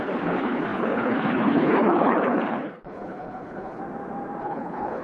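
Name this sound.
jet airliner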